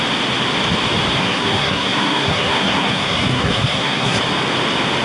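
Steady outdoor background hiss with no other clear sound, plus a couple of faint soft sounds about half a second in and about three seconds in.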